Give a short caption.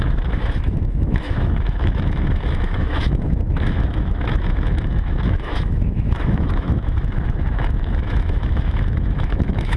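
Mountain bike descending a dirt trail: a steady rush of wind buffeting the camera's microphone, mixed with the tyres rumbling over dirt and leaves and scattered short clicks and rattles from the bike.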